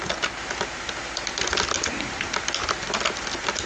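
Typing on a computer keyboard: a couple of dozen light key clicks at an irregular pace, some in quick runs.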